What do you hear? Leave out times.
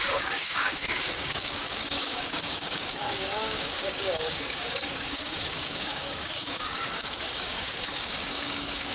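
Chicken karahi sizzling in a metal pot as yogurt is stirred into the hot curry, with a few sharp clinks of the spoon against the pot.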